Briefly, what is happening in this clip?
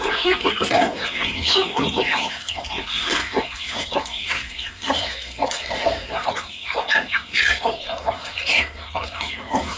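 A flock of domestic hens clucking, with many short overlapping calls throughout.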